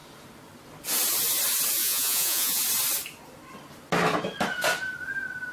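Aerosol can of hair holding spray sprayed in one steady hiss of about two seconds, followed a second later by a sharp click.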